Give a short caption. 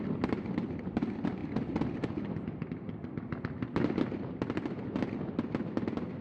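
Fireworks finale: a rapid, unbroken barrage of aerial shell bursts, bangs and crackling, overlapping throughout.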